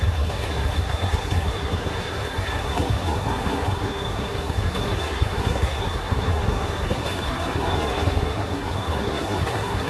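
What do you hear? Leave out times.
Miniature ride-on locomotive running along its track: a steady low rumble of the running gear on the rails mixed with motor noise, with a thin steady high whine over it.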